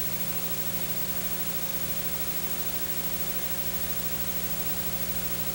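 Steady hiss with a low electrical hum, unchanging throughout: the background noise of a silent home movie's transfer, with no sound from the shovelling on screen.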